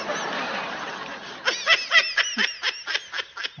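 A person laughing: a breathy stretch, then a quick run of short pitched laughs.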